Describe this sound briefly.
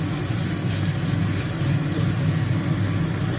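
Steady low roar of a gas wok burner, with food sizzling and a steel ladle scraping and clinking against the wok during a stir-fry.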